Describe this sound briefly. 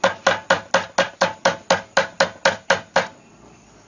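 Cooked beef leg bone knocked end-down against a stainless steel tray again and again to shake out the marrow.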